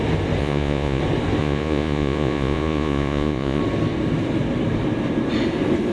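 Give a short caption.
Yokohama Municipal Subway 2000-series chopper-control train running, heard from inside the car.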